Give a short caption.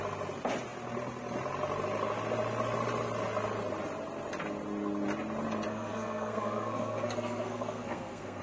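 JCB 3DX backhoe loader's diesel engine running under working load, its engine note rising and falling as the machine digs and moves.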